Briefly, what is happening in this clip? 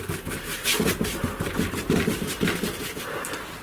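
A flat brush scrubbing oil paint onto a 3 mm MDF board in quick, irregular, scratchy strokes.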